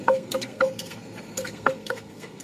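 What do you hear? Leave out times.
A wooden pestle pounding green papaya salad (som tam) in a large clay mortar: a quick run of sharp, ringing knocks, with a spoon clinking against the mortar as the salad is turned. A louder low rumble comes before the pounding starts.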